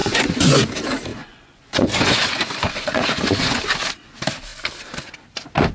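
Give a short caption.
Cardboard packaging being handled.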